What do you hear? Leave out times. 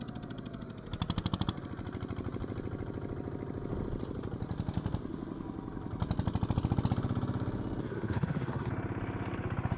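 Kubota RT140 single-cylinder diesel engine of a homemade cage-wheeled riding tractor running under load through mud. Its note and loudness shift a few times.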